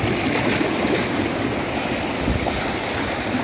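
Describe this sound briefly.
Sea waves washing against the rocks of a jetty.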